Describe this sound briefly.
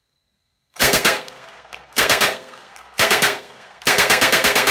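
A WWII German MP-40 submachine gun.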